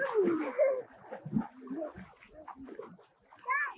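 People's wordless calls and squeals, the pitch gliding up and down, loudest in the first second, with a short rising squeal near the end.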